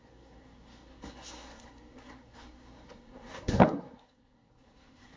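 Unpacking sounds: faint rustling and light knocks of packaging and parts being handled on styrofoam packing, with one loud knock about three and a half seconds in.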